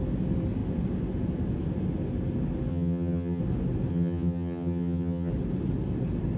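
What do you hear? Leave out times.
Steady cabin noise of an Airbus A320-family jet airliner in flight: a loud, even rumble of engines and rushing air with a faint steady hum on top, as heard from a window seat over the wing during the climb after takeoff.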